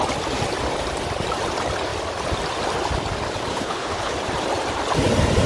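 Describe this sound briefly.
Shallow mountain stream flowing over rocks and pebbles, a steady rush of water.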